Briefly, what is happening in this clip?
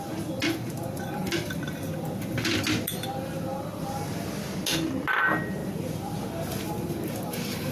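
Crockery and bowls being moved and set down on a kitchen countertop: a handful of separate knocks and clinks.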